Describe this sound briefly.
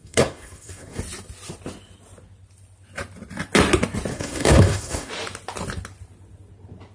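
A cardboard shipping box being cut and opened with scissors: irregular snips, scrapes and knocks of corrugated cardboard and its flaps, with pauses.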